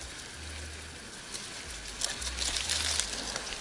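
Reeds and tall grass rustling and crackling as someone pushes through them; the crackle starts about two seconds in and gets louder.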